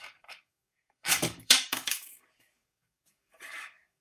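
A shaken plastic soda bottle's cap blown off by a fast hand swipe. There is a short rush, then one sharp, loud pop about one and a half seconds in, dying away quickly.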